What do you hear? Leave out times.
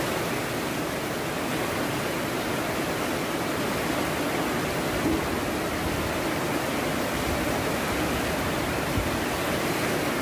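Torrential typhoon rain pouring down in a steady, dense rush that swells and eases slightly now and then.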